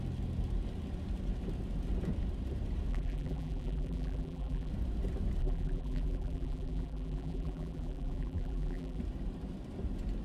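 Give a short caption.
Steady low engine and tyre rumble of a car driving on a wet road, heard inside its cabin.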